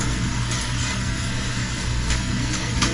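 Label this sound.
room hum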